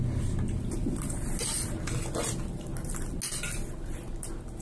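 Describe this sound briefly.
Small metal spoons scraping and clinking against plates over and over as chatpate is scooped up, a busy run of short taps and scrapes.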